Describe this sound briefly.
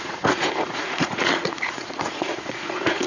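Footsteps crunching on a dirt and rock trail: scattered steps and scuffs.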